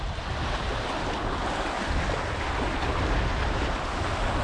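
Sea surf washing and foaming around shoreline rocks, with wind buffeting the microphone in a steady low rumble.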